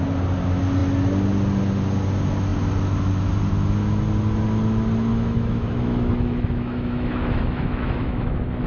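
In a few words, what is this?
jet ski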